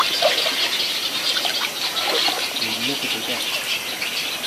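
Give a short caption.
Wild birds chirping and calling in a dense, high-pitched chorus.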